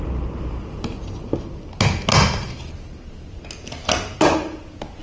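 Steady whir of a Britânia electric fan fading out within the first second, then scattered sharp plastic clicks and knocks from the fan being handled, the loudest about two and a half and four and a half seconds in.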